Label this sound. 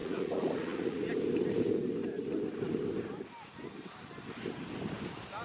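wind noise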